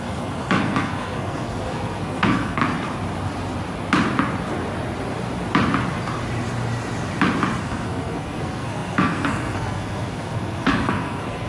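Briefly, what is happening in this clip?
Soft tennis ball thrown against a wall and bouncing on a concrete floor, over and over.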